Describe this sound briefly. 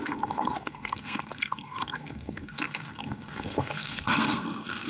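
Close-miked metal spoon scraping and scooping thick gelato in a plastic tub.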